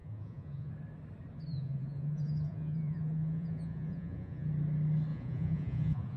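Low steady hum of an unseen motor vehicle's engine, swelling twice and stopping suddenly near the end, with faint bird chirps above it.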